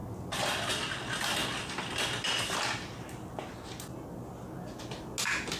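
Hands working on a removed car seat: rustling and scraping against its cover and frame for a couple of seconds, then a few scattered clicks, with a sharper knock near the end.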